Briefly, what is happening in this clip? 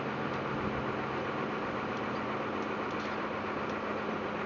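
Sailboat's engine running steadily with an even hum and a faint scattered ticking.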